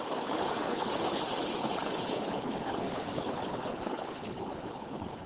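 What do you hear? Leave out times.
Steady rushing wind and road noise while riding a Kaabo Wolf Warrior electric scooter at speed, with wind on the microphone.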